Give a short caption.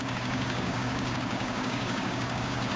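Scrap-built Pullmax-style power hammer running steadily, its reciprocating die rapidly pounding a sheet-metal dish being shaped into a bowl, over a constant low motor hum.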